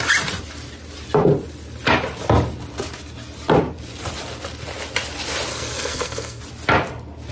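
Unpacking of a small electric mini pancake maker: a few sharp knocks and clunks as the plastic appliance and its styrofoam packing pieces are handled and set down on a counter, with plastic wrapping rustling about halfway through.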